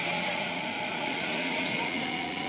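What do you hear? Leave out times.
Sydney Trains Waratah double-deck electric train departing and running past close by, with its traction motor whine rising in pitch as it accelerates, along with wheel and rail noise.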